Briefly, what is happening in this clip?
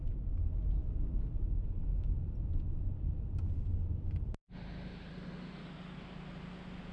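Road noise inside a moving car: a low rumble of tyres and engine, with a few faint clicks.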